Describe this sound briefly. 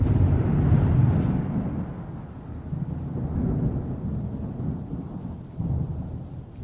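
Thunder.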